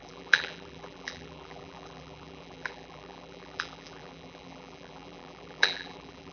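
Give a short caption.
Metal spoon clicking a few times against a small bowl while stirring a thick spice paste, with faint room tone between the clicks.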